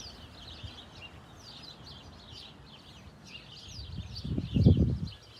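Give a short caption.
Small garden birds chirping and twittering continuously in a busy chorus, with several low muffled rumbles coming and going.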